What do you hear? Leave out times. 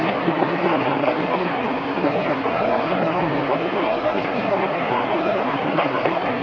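Shallow stream flowing over rocks: a steady rush of running water.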